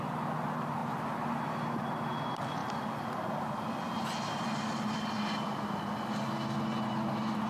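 Steady low engine drone that grows a little louder past the middle, with a sharp smack of a baseball landing in a leather glove about two and a half seconds in.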